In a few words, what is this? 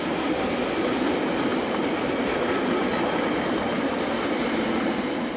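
steam train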